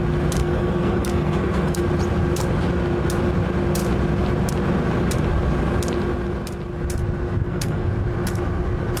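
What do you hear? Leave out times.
A ship's engines running with a steady low drone over wind and sea noise on deck.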